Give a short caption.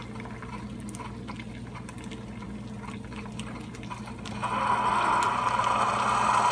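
Keurig single-serve coffee maker brewing: coffee trickles and drips into a mug.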